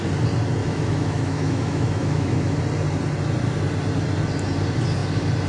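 Steady low mechanical hum with an even hiss behind it.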